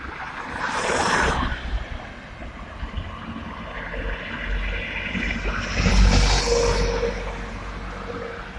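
Road traffic passing close by: the loudest event is a white van driving past about six seconds in, engine and tyre noise swelling and fading, over a steady low rumble. A shorter swell of noise comes about a second in.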